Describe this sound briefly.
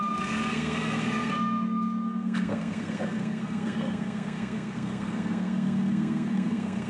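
Forklift engine running and revving up and down under load. Its reversing alarm beeps in three spells as it backs up.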